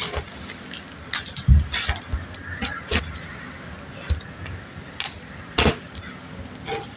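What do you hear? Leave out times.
Slime being squished and played with: irregular small clicks and pops.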